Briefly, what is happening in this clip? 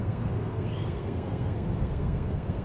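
Steady low outdoor rumble with a few short bird chirps.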